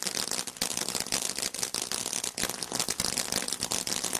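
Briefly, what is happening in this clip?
Glow Worm Party firework fountain crackling densely and rapidly, a fast run of sharp pops from bursting crackle stars.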